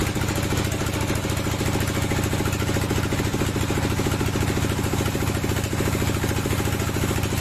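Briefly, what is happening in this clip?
An engine running steadily at a constant speed, with no revving or change in pitch.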